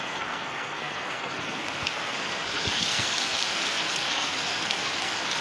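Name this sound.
rain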